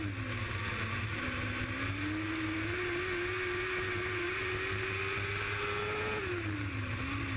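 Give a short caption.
Onboard sound of a lightning sprint car's 600cc motorcycle engine at racing speed on a dirt oval. Its pitch climbs steadily.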